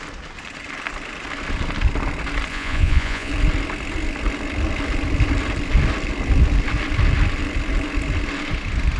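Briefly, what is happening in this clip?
Mountain bike rolling over a dirt trail, with tyres crunching and the chain and frame rattling in quick irregular clicks.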